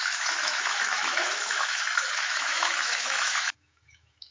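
Breaded fish sizzling as it shallow-fries in hot oil in a pan, a dense steady hiss that cuts off suddenly near the end.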